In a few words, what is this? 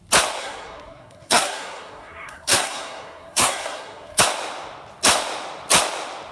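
pistol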